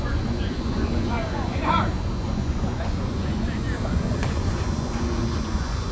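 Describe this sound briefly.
Softball field ambience: faint scattered calls of players across the field over a steady low rumble.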